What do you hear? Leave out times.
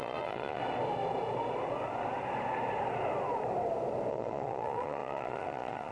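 Film soundtrack.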